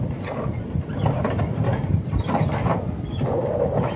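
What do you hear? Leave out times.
Narrow-gauge rail-recovery train moving slowly, its wedge sled dragging the old rails off the sleepers: a steady rumble with metal clanks and scrapes.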